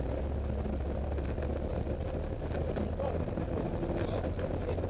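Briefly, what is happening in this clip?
Rally car's engine running at steady, even revs, heard from inside the cabin together with road noise from the tyres.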